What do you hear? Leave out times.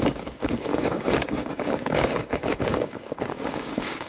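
Leaves and bamboo stems rustling and crackling as leaves are picked by hand, with many sharp snaps.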